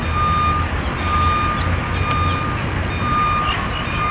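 Run-mode warning beeper on a self-driving Chevrolet Blazer: a steady pitched beep, each about half a second long, repeating about once a second, over a steady low rumble.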